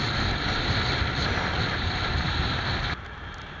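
Wind buffeting the microphone, mixed with road and engine noise from a two-wheeler riding at speed. About three seconds in it cuts off suddenly to much quieter riding noise.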